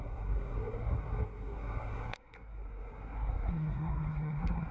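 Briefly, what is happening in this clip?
Infiniti G37x's 3.7-litre V6 exhaust heard from outside the car while driving, the note rising and falling as the car accelerates and lifts off, with road noise.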